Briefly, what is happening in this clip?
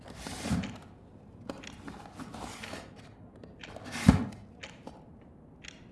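Scattered knocks, thunks and light clicks of objects being handled and set down in a room, as of someone pottering about.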